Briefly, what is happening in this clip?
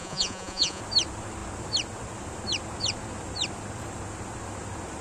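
Newly hatched Kadaknath chick peeping.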